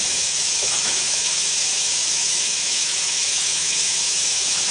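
Kitchen faucet running a steady stream of water into the sink, an even hiss throughout.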